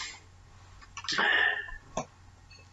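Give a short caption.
A man's quiet breathing and a few small clicks and soft knocks as he shifts in front of the microphone.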